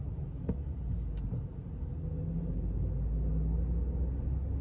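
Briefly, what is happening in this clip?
Car's engine and tyre noise heard from inside the cabin while driving: a low steady rumble.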